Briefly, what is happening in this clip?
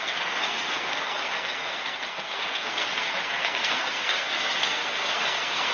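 Hailstones striking a car's roof and windshield as many separate, irregular sharp knocks.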